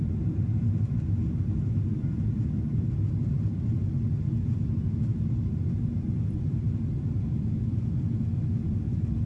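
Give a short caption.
Steady cabin noise of a Boeing 777-300ER heard from an economy window seat: a loud, deep, even rumble of the GE90 engines and airflow.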